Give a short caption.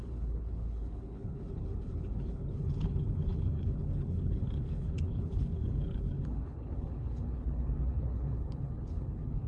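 Steady low rumble of engine and tyre noise inside a moving car's cabin, with a few faint clicks.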